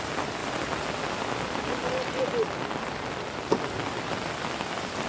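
Heavy rain falling steadily: an even hiss of rain on the ground and surrounding surfaces.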